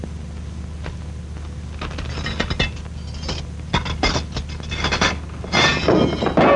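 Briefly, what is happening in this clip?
Hurried handling of things on a table: scattered clicks and clatter.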